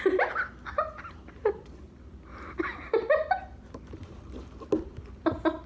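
Girls giggling in short bursts with quiet gaps between, and one sharp tap about four and a half seconds in.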